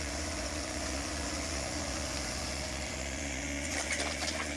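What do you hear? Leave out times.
XCMG XE60G mini excavator's diesel engine running steadily, with a higher tone coming and going as the arm and bucket work.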